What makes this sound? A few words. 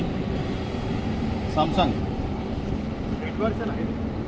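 speech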